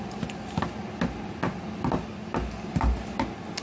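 A doll hopped along wooden deck boards as if walking: a run of light knocks, about two to three a second.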